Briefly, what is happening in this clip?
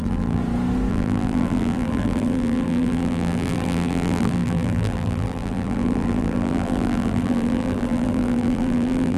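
Honda Acty truck's small three-cylinder engine, heard from inside the cab, pulling up through the gears. Its pitch climbs and drops back at each upshift.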